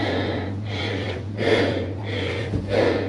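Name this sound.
breathing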